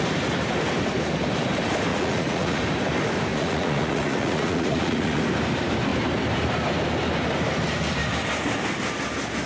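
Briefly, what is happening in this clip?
Covered hopper cars of a freight grain train rolling past close by: a steady rumble and clatter of steel wheels on the rails.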